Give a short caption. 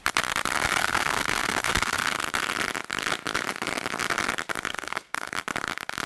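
Several fountain-and-mine pyrotechnic items lit all at once and burning together as one big fire: a loud, dense hiss of spraying sparks with rapid crackling pops.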